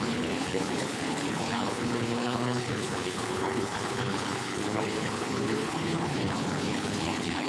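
Engines of several compact demolition derby cars running and revving at once, their pitches wavering up and down over a steady wash of exhaust noise.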